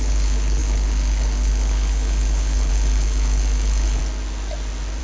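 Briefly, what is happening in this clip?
Steady low electrical hum with background hiss, the noise floor of the recording setup.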